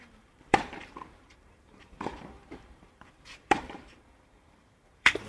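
Tennis ball struck by rackets three times in a rally, about a second and a half apart, the nearer player's shots loudest. A little over five seconds in, spectators break into scattered clapping.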